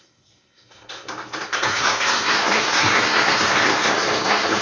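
Audience applauding: the clapping starts about a second in, builds quickly and holds steady.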